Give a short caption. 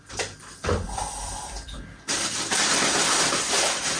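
Plastic grocery bag and produce wrapping rustling and crinkling as groceries are handled.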